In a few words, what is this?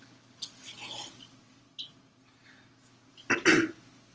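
cough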